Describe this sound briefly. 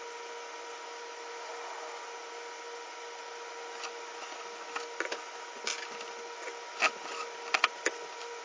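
Metal door lockset hardware (deadbolt and lever handle) being fitted onto a door.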